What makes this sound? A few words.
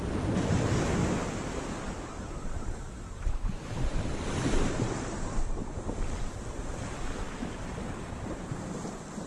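surf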